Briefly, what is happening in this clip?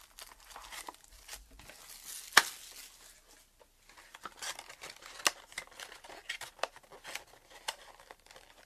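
A box of trading-card packs being opened: wrapping and foil pack wrappers crinkling and tearing, with sharp snaps and taps.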